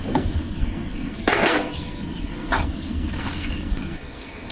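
Metal frying pan handled and set down on the steel grate of a two-burner propane camp stove: a clank about one and a half seconds in and a couple of lighter knocks. Birds chirp throughout.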